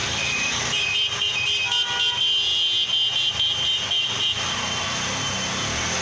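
Traffic on a flooded street: a few short beeps, then a vehicle horn honking in a run of repeated blasts for about three and a half seconds. Engine noise runs underneath, its low note coming through more clearly near the end.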